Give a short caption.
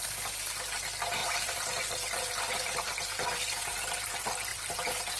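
Hot oil sizzling and crackling steadily around chicken pieces deep-frying in a frying pan as they are lifted out with metal tongs.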